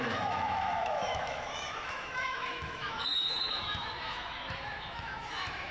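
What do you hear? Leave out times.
Indoor volleyball play in a large, mostly empty arena: players shouting short calls to each other, with the ball being hit and bouncing on the court.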